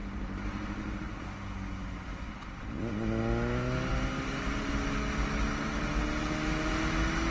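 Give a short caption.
Yamaha motorcycle engine heard from the rider's helmet over wind rush, the revs changing with the throttle and gears.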